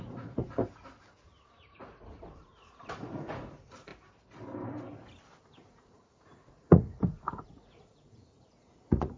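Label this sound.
rooster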